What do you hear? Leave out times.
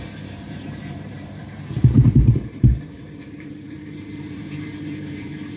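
Candy front-loading washing machine on a deep rinse.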